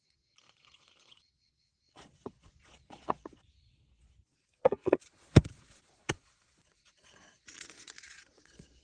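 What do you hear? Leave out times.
Large knife chopping vegetables on a wooden cutting board.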